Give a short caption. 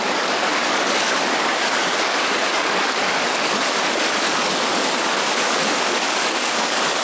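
Small waves washing steadily over a shallow river sandbar: a constant rushing hiss with no breaks.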